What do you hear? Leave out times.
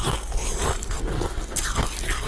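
Close-miked biting and chewing of refrozen ice chunks coated in matcha powder: a steady run of crunching and crackling as the ice breaks between the teeth.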